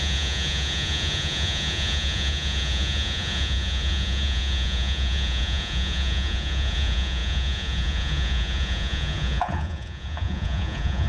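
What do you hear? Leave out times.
Luscombe 8A's Continental A-65 four-cylinder engine and propeller running at low power as the plane rolls along the ground.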